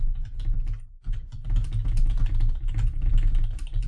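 Fast typing on a computer keyboard: a dense run of keystrokes with a brief pause just after a second in.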